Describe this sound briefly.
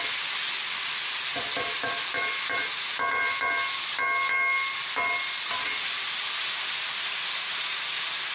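Diced bacon sizzling steadily in a cast-iron pan as it is stirred with a wooden spoon.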